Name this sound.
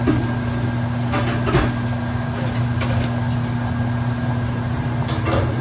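microwave oven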